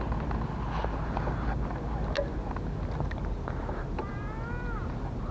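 A single sharp click about halfway through. Near the end comes an animal's drawn-out call that rises and then falls in pitch.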